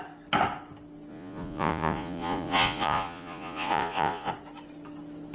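Rolling pizza cutter wheel cutting through a hard, overcooked microwaved pizza crust on a glass plate. It makes a string of sharp, irregular clicks and crunches as the wheel strikes and scrapes the glass, over a faint steady low hum.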